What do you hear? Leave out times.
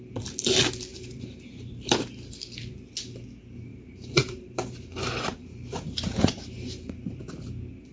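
Cardboard gift box being opened by hand: irregular scraping, rubbing and tearing of cardboard as the lid flaps are worked loose and pulled open.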